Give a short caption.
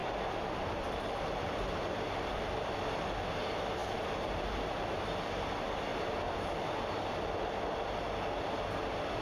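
Steady running noise of a Bombardier T1 subway car heard from inside the car while it travels at speed through the tunnel. The wheels and the car's running gear make an even, loud noise with no stops, squeals or single knocks standing out.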